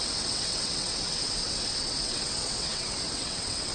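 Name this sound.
insects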